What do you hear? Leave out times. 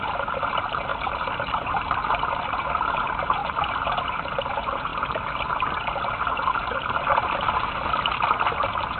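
Water trickling steadily from a small stone water feature into a shallow bird-bath dish.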